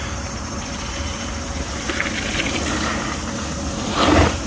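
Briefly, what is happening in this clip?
Mountain bike riding noise: a steady rumble and hiss of the bike moving over trail.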